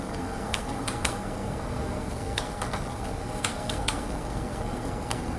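Typing on a computer keyboard: about a dozen faint, irregularly spaced keystrokes over a low steady hum.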